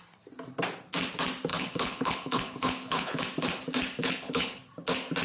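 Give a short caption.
Pneumatic nail gun firing nails into pine boards.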